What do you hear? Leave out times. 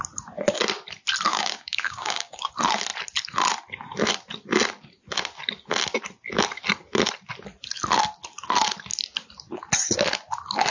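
Close-miked chewing of raw pleated sea squirt (Styela plicata): a rapid, unbroken run of crunchy, wet bites and chews, with a few louder wet stretches along the way.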